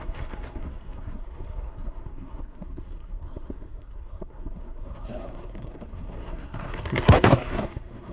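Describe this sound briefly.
Luge sled runners sliding fast down an iced track.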